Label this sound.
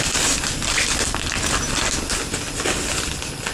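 backpack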